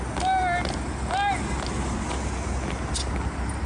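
Two drawn-out shouted drill commands from a color guard commander, about half a second and one and a half seconds in: the command that sets the color guard marching. A steady low rumble runs underneath, with a few faint clicks.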